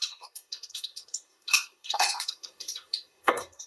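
Coconut oil heating in an aluminium kadai, crackling and popping irregularly, with a single knock about three and a half seconds in.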